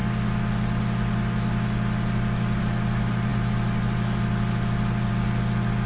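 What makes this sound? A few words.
hum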